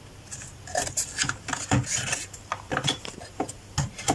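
Laser-cut plywood model parts being handled and pressed together: scattered light clicks and knocks of wood on wood, with some faint scraping.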